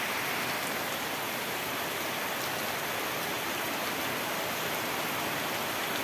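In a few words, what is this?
rain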